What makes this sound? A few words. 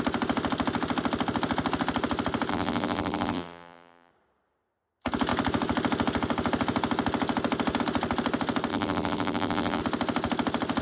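machine gun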